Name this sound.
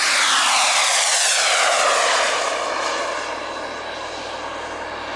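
model jet turbine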